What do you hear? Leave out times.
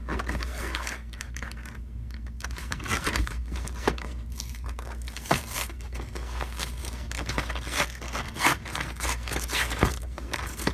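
Cardboard box and plastic blister packaging being handled and opened by hand.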